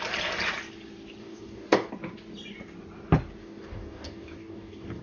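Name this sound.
pouring water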